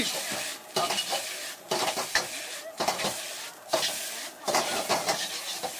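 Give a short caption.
Egg fried rice stir-frying in a wok: loud steady sizzling, with the metal ladle scraping and clanking against the wok.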